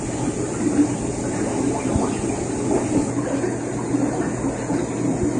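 Steady bubbling and gurgling of air-driven PVC airlift filters in aquarium tanks, with a low steady hum underneath.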